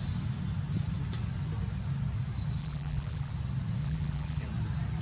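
Steady, unbroken high-pitched chorus of insects, with a low rumble beneath it.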